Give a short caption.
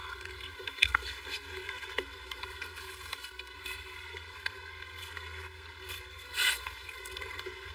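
Close-miked eating sounds of soft mousse cake: wet mouth sounds with sharp clicks of the spoon at the mouth and on the cake, over a steady low hum.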